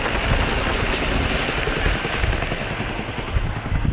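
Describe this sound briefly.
Bell UH-1 helicopter with a two-bladed main rotor flying low overhead.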